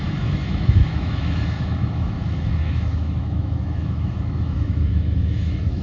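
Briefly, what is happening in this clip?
Steady drone of a Claas Jaguar 960 forage harvester and the tractor alongside it, chopping maize some distance off, mixed with wind rumbling on the microphone.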